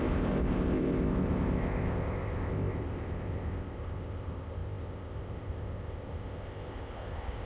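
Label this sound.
pouring oil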